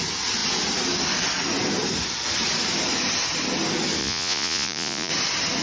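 Carpet-cleaning extraction wand spraying and sucking water back out of the carpet through its vacuum hose: a steady rush of suction that swells about once a second with each stroke of the wand across the pile.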